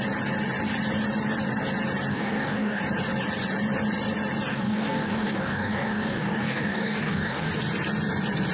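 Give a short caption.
Steady rushing of running water, like a tap filling a sink, with a low hum under it; it starts abruptly a moment in and holds an even level throughout.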